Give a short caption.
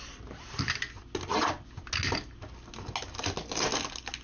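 Plastic shrink-wrap crackling and tearing as it is pulled off a trading-card box, with scattered clicks from cardboard and card holders being handled.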